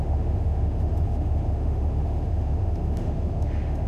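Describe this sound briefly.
Steady low hum of a minivan idling, heard inside the cabin.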